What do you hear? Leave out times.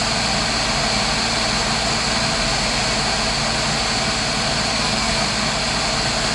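Steady drone of a single-engine propeller airplane's piston engine in level cruise, heard from a camera mounted on the airframe, with rushing wind noise over it.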